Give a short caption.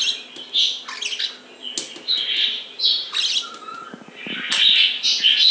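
Budgerigars chattering and warbling: quick runs of chirps, squawks and sharp clicks, coming in bursts with short lulls between.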